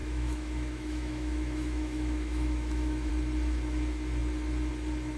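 Steady background hum with a constant low drone and a single unchanging tone above it, like mains or appliance hum in a small room.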